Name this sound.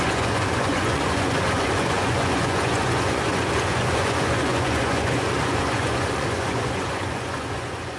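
stream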